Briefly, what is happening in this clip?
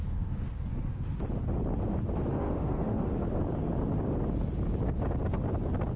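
Wind buffeting the microphone on a moving sailboat, a loud steady rumble.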